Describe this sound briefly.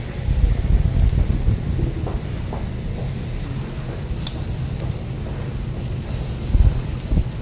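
Sauce-dipped Matsusaka wagyu steak sizzling steadily on a wire grill over charcoal, with small crackles and pops as juices drip onto the coals.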